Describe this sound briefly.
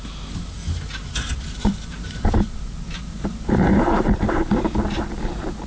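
Plastic model-kit sprues handled in the hand: scattered light clicks and taps.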